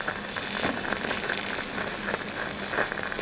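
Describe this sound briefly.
Sour-cabbage broth simmering in a miniature copper hotpot: a steady crackling and bubbling, with a few sharper light clicks from the small wooden utensils.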